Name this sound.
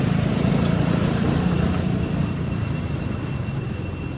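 road traffic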